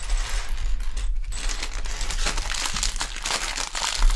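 Plastic LEGO parts bags crinkling and rustling as they are handled, getting louder near the end.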